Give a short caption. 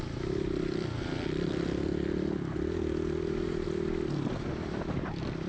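Dirt bike engine running close to the microphone as the bike rides, its note rising and falling with the throttle.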